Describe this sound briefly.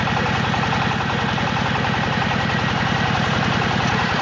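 Hydraulic drilling rig running steadily under load as it drills, its engine and hydraulic drive making a continuous, loud, fast-pulsing mechanical sound.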